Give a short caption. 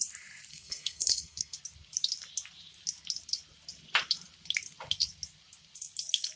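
Lotus-flower pakoras deep-frying in hot oil in an iron kadhai.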